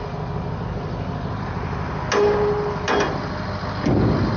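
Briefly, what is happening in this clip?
Ford 6.0-litre Power Stroke V8 turbo diesel idling steadily.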